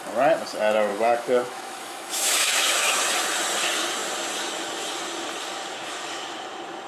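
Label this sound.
sizzling pot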